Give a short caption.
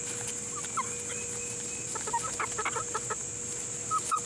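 Plymouth Rock and Hamburg hens clucking while foraging.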